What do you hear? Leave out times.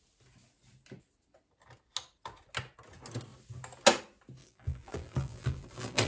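Handling noise from a VCR's sheet-metal cabinet: scattered clicks, knocks and scrapes.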